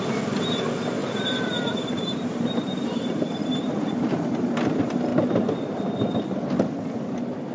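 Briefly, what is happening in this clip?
Miniature railway train running over its track: a steady rumble of wheels on rail, with the wheels squealing on and off as the train takes the curves.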